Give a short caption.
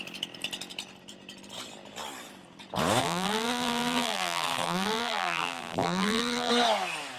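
Stihl MS 261 C two-stroke chainsaw idling.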